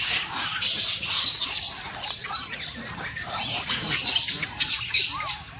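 Rhesus macaques shrieking and squealing in a scuffle within the troop. A burst of shrill cries starts suddenly and comes back in repeated waves.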